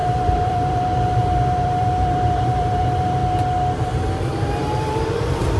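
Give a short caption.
Opel Rocks-e electric microcar driving, heard from inside its cabin: steady low road and tyre noise.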